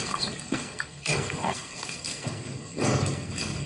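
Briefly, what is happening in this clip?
Pliers twisting tie wire on a steel rebar cage: scraping and rattling of wire against the bars.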